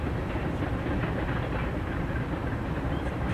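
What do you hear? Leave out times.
Freight train cars rolling across a long stone arch bridge, a steady rumble.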